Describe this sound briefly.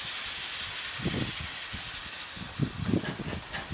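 Steam locomotive letting off steam.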